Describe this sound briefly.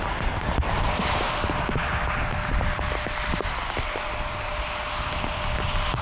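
Steady rain with wind rumbling on the microphone and frequent sharp ticks of drops striking close by. A faint steady hum runs underneath.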